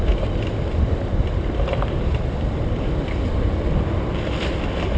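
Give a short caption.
Mountain bike rolling over a dirt trail.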